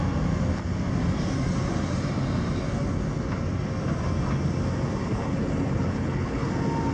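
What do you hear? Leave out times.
Caterpillar 329 hydraulic excavator's diesel engine running steadily under load while digging.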